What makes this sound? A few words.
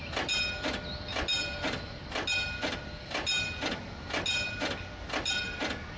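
crossing bell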